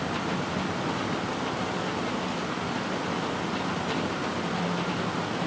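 A steady rushing noise, even from low to high pitch, with a faint low hum underneath.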